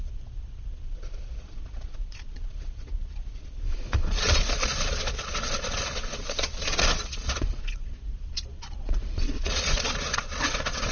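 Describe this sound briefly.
Close-up chewing of crunchy salad greens.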